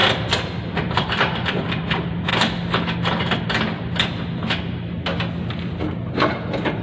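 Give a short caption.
Irregular clicks, taps and knocks of hands working loose rubber and fittings on a Toyota forklift back into place, over a steady low hum.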